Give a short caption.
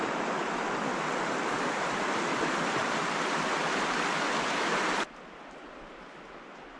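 River water rushing over rocks.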